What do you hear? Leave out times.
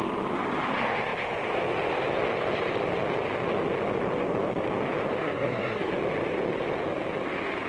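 Jet noise of the Handley Page Victor bomber's four Armstrong Siddeley Sapphire turbojets as it takes off and climbs away.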